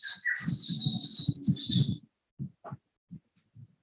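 A bird chirping in quick trills for about two seconds.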